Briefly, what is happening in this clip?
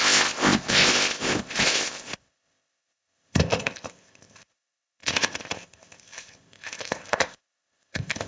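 Hands kneading and pressing slime.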